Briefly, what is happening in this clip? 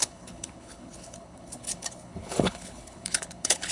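Handheld hole punch clicking and thin beer-can aluminium crinkling as the punch is worked onto the centre of a cut-out petal: scattered light clicks.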